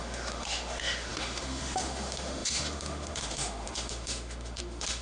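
Acrylic standee pieces being handled and fitted together: irregular sharp plastic clicks and taps, several a second at times.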